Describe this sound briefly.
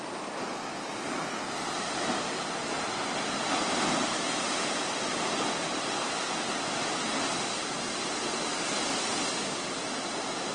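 Ocean surf surging and churning through a narrow rock gorge, a steady rushing wash that swells louder now and then.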